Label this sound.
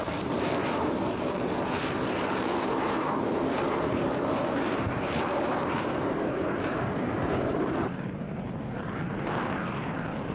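jet engine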